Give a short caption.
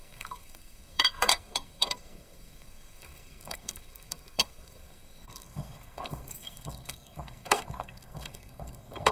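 Liquid pouring and trickling, with scattered sharp clicks and knocks.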